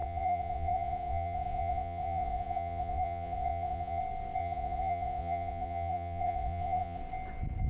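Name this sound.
train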